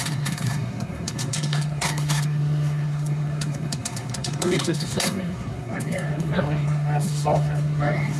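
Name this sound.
coin slot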